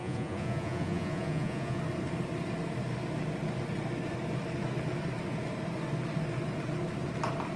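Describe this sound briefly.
Onions and spices sizzling in hot oil in a frying pan as they are stirred with a wooden spatula, over a steady low hum.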